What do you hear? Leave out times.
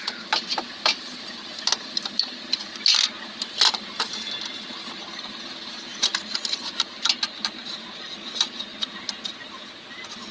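Scattered light clicks and knocks of a homemade wooden slingshot rifle and its plastic-pipe barrel being handled and fitted together against a tabletop, over a faint steady hum.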